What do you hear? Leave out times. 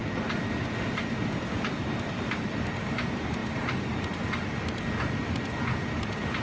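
Roland Favorit sheet-fed offset printing press running at a steady speed.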